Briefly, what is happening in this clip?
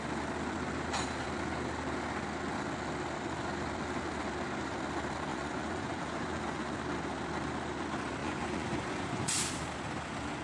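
Diesel tow truck engine idling steadily, with a few sharp metal clanks as the tow gear is rigged to a broken-down bus.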